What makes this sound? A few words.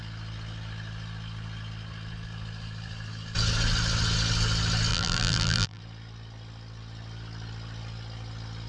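boat engine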